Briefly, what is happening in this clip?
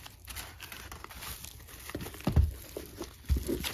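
Crinkling and rustling of plastic wrap and tissue paper as a new handbag is handled and unwrapped, with small clicks from handling.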